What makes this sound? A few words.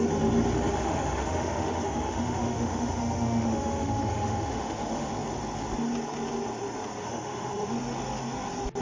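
stand mixer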